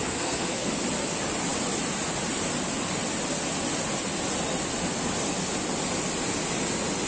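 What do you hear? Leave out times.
A river in full flood, muddy and swollen, rushing past: a loud, steady rush of churning water.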